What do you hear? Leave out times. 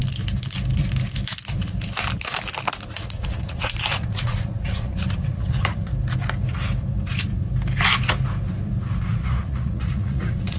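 Paper and card being handled: a CD booklet's pages turned and photo cards slid out and set down on a table, with scrapes and crinkles, over a steady low hum.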